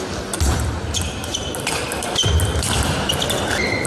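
A table tennis ball clicking off the table and bats several times at irregular intervals, with one louder knock and thud about half a second in.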